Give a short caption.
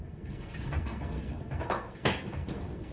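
Office building shaking in an earthquake.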